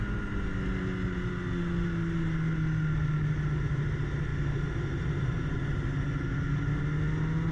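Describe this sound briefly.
BMW S1000RR inline-four engine running at road speed under heavy wind noise on the microphone.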